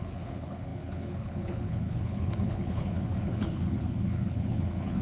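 Low, steady rumble of several high-performance powerboat engines running at slow speed, growing slightly louder.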